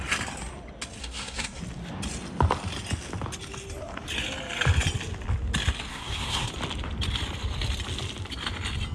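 Irregular sharp clinks and knocks of stones and a metal digging tool working sand and gravel among rocks, with a longer gritty scraping sound from about halfway through.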